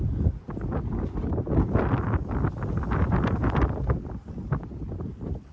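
Wind gusting over the microphone on the deck of a boat under way, in uneven buffets that are strongest in the middle and ease toward the end, with the boat's engine running underneath.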